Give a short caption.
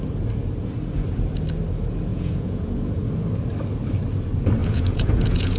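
Car driving on the road, heard from inside the cabin: a steady low rumble of engine and road noise.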